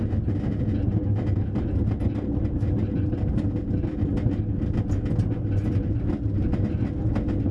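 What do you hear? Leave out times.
Steady rumble of a towed cart travelling along a paved road, heard from inside the enclosed cart.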